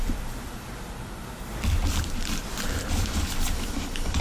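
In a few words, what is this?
touchscreen taps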